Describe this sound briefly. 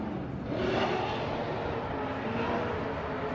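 Drift car's engine revving hard as the car slides sideways around the track, its pitch wavering up and down.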